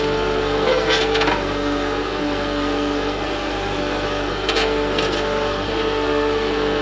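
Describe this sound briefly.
Compact track loader running steadily with a high whine, working its forks to lift a stack of lumber, with a few short knocks and clatters from the load along the way.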